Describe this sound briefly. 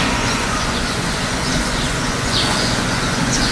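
Steady background room noise picked up by an open microphone, with a low hum.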